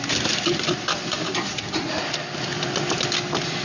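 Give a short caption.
Rapid, irregular clicking and clattering of parts being handled at a factory workbench, over a low steady machine hum.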